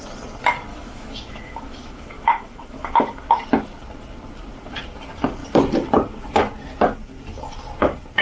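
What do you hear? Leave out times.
Wooden spoon stirring whole cranberries in a stainless steel saucepan.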